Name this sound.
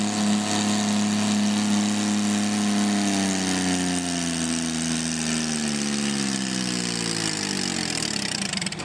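garden tractor engine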